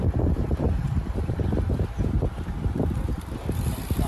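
Wind buffeting the microphone of a camera carried on a moving road bicycle, in irregular low gusts.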